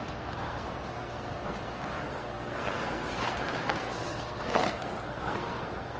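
Figure skate blades scraping on the ice in a few swells as the skater glides and slows to a stop, the loudest scrape near five seconds in, over the steady hum of an indoor rink.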